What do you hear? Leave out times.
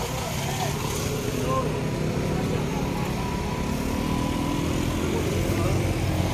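A motor vehicle engine running steadily with a low rumble, under indistinct bystanders' voices.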